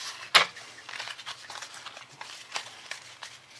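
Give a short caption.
Baseball cards being handled and flipped through by hand: soft slides and flicks of card stock.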